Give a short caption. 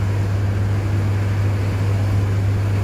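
Hobart commercial dishwasher running a wash cycle: a steady low hum from the pump motor under an even rushing noise of water spraying inside the closed cabinet.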